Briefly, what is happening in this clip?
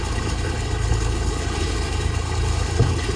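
Small fishing boat's engine running steadily with a low hum.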